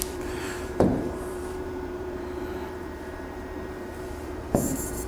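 A few light taps of a stylus on an interactive smart-board screen, over a steady low room hum with a faint steady tone.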